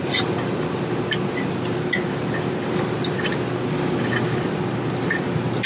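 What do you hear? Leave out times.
Scattered light metallic clicks and ticks of a diesel truck's NOx sensor being unscrewed by hand from its threaded boss in the exhaust.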